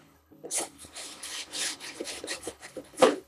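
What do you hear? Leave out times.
Cardboard rubbing and scraping in several short scuffing strokes as a brown cardboard mail-away box is handled and opened.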